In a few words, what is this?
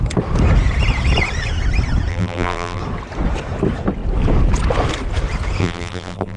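fishing reel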